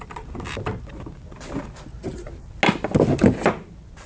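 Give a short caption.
Cordless drill boring through a pickup truck's metal rear bumper: a couple of short blips.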